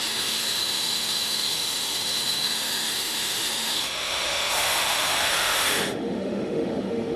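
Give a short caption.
Power tools running in a metal shop in several short edited stretches.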